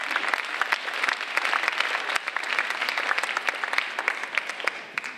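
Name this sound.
audience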